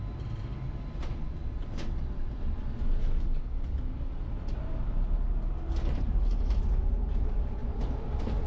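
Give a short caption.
VDL city bus heard from inside the driver's cab while driving: a steady low rumble of the drivetrain and road noise with a few sharp clicks and knocks.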